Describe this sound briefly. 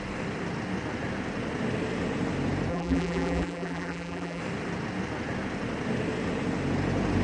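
Outdoor street ambience.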